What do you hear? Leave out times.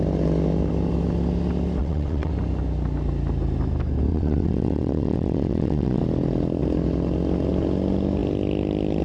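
Motorcycle engine running at road speed, its pitch climbing and falling with throttle and gear changes.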